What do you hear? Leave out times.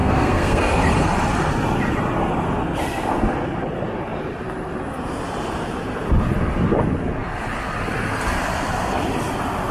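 City street traffic: vehicles passing on a busy street, swelling and fading.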